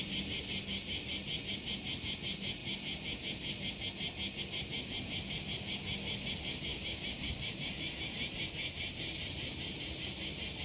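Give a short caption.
Loud, high-pitched chorus of singing insects, most likely cicadas, pulsing rapidly and evenly.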